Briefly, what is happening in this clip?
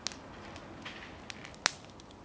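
Wood fire in a fire bowl crackling.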